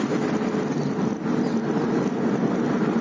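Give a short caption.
Steady engine and road drone of a car heard from inside the cabin as it drives through traffic.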